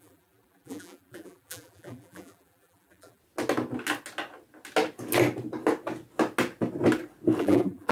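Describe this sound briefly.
Clear plastic packaging crinkling and rustling as a ring light is handled and lifted out of its tray.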